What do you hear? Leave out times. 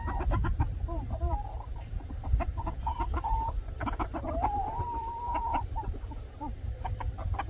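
Chickens clucking.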